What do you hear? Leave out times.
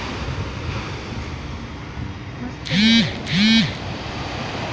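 Small waves washing onto a sandy beach, a steady hiss of surf with some wind on the microphone.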